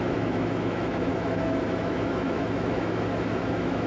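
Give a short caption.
Kubota M100GX tractor's diesel engine running steadily while the Terrain King KB2200 boom's hydraulics lift and fold the 60-inch rotary cutting head up for narrow transport.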